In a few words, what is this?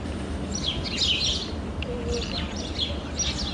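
birds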